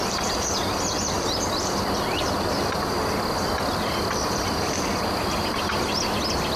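Spring woodland ambience: many small birds chirping and singing at a distance over a steady high-pitched drone, with a few sharper single chirps standing out.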